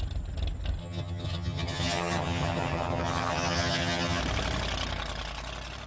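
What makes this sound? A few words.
car engine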